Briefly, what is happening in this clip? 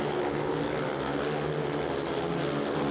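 Speedway bikes racing, their 500cc single-cylinder methanol-burning engines revving and easing off through the bends, several engine pitches rising and falling over one another.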